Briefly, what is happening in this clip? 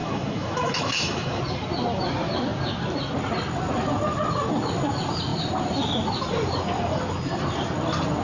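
Boiled eggs being peeled by hand and set on a metal plate, with two sharp clinks against the plate.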